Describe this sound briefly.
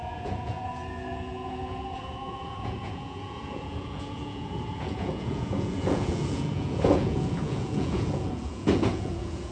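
Hankyu Takarazuka Line electric train pulling away, heard from inside the car: its motors whine in several tones that climb slowly in pitch as it gathers speed.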